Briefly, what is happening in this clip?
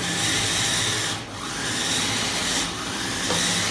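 Märklin 1022 electric motor and its reduction gearing whirring steadily as a metal construction-kit E60 locomotive pulls two metal goods wagons along G gauge track. The sound dips briefly a few times.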